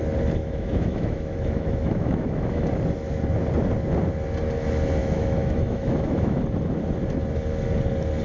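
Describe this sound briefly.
A boat's outboard engine running steadily, with wind noise on the microphone.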